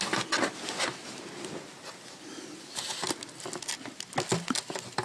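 Light scattered clicks and taps with faint rustling as a disassembled LCD monitor's screen panel and metal-shielded main unit are handled and turned over, quietest in the middle and with a few sharper clicks near the end.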